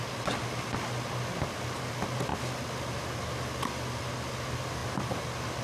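Scattered sharp knocks and clanks of a basketball striking a portable hoop's rim and backboard and bouncing, with a quick cluster of rattling clinks near the end, over a steady low hum.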